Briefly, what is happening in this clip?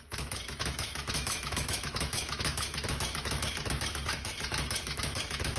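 Speed bag being punched in a fast, even rattle of rapid strikes against its platform.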